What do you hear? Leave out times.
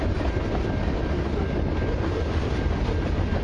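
Freight cars of a long mixed freight train rolling past close by: steady noise of steel wheels running over the rails, with a thin steady high tone above it.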